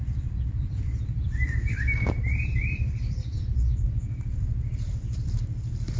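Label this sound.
bird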